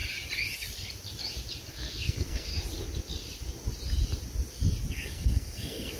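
Small birds chirping in short, scattered calls, busiest in the first few seconds, over a low, uneven rumble.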